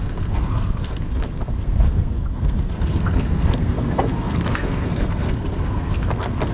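Low, steady rumble of a motorboat running on a river, with water splashing and lapping against the hull in short clicks and splashes.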